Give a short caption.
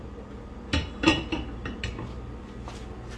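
A water-filled stainless steel pot set down on a gas stove's cast-iron grate.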